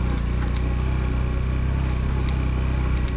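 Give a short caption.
Motorcycle engine running steadily while the bike is ridden.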